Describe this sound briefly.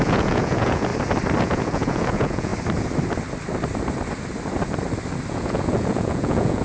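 Wind rushing over the microphone of a phone aboard a speeding motorboat, mixed with the churn of the boat's wake and the boat's running engine.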